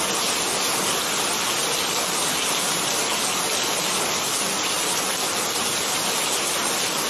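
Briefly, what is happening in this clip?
Steady rain, an even, unbroken hiss of falling drops.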